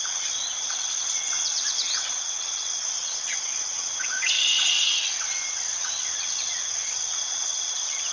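Outdoor insect chorus: a steady, high-pitched trilling of crickets or other calling insects, with a brief louder buzz about halfway through.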